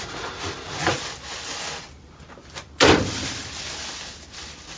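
A small cardboard box being opened and the RC transmitter inside lifted out in its plastic wrapping: soft rustling, then a single sharp knock about three seconds in, the loudest sound, followed by more rustling.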